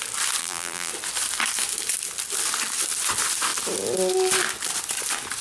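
Bubble wrap crinkling and crackling as it is pulled off a jar by hand, with many small sharp crackles.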